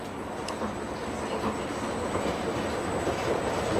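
Steady low background noise of an underground tram station concourse, with a faint high whine held throughout and a single faint click about two-thirds of a second in.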